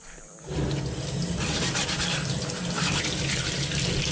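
Tap water running into a stainless steel sink while a small cooking pot is rinsed under it by hand, starting just under a second in.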